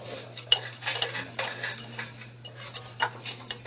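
Irregular light metal clicks and clinks from a micrometer being handled and set against a crankshaft journal inside the crankcase, over a steady low hum.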